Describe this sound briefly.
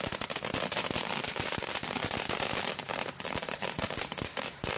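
Ground fountain firework crackling continuously, a dense, rapid run of sharp pops.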